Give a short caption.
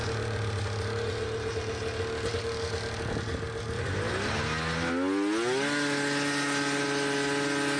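Polaris Indy snowmobile's two-stroke engine running under way.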